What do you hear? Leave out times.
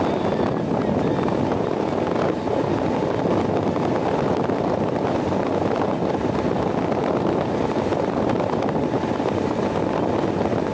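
A 29-foot Maxum cruiser running steadily across open sea: a constant engine drone mixed with the rush of wind and water past the hull.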